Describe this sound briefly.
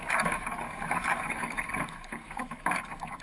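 Water rushing and splashing against a kayak's hull as it is paddled through choppy sea.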